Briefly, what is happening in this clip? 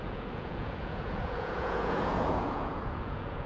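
Road traffic passing: several vehicles go by one after another, each swelling up and fading.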